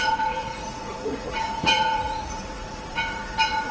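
Metal struck three times in a blacksmith shop, sharp clanks under two seconds apart, each setting off a bright metallic ring whose steady tone carries on between the strikes.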